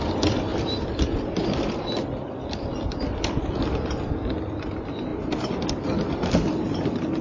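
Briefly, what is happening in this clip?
Bachmann G-scale model diesel locomotive running along garden-railway track with its wagons: a steady mechanical running noise with irregular sharp clicks of wheels over the rail joints.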